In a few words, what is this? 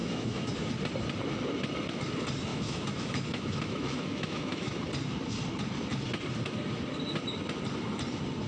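train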